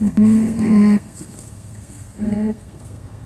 Sound effects > Animals
Miscellaneous Hoofstock - Alpaca; Two Moans, Close Perspective
An alpaca moans twice. Recorded with an LG Stylus 2022.